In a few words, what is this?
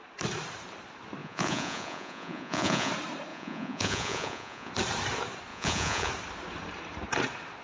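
fireworks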